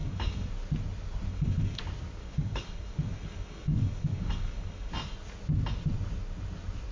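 Marker writing on a whiteboard: short, irregular strokes and taps, a few with low thumps against the board, the strongest about three and a half and five and a half seconds in, over a steady low hum.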